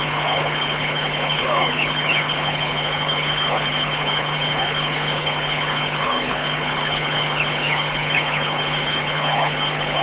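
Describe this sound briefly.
Night-time wildlife ambience.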